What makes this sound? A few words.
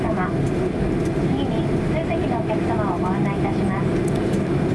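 cabin announcement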